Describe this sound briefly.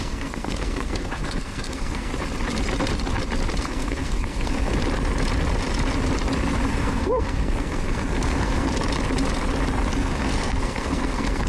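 On-One Scandal hardtail mountain bike riding down loose dirt singletrack: a continuous rumble and rattle of knobby tyres on gravel and the bike shaking over the rough ground, with wind rushing over the camera's foam cover.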